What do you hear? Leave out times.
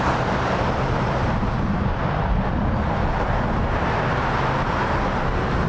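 Southwest Boeing 737 jet engines as the airliner passes low overhead on short final.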